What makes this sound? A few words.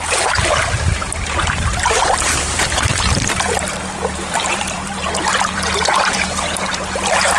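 lake waves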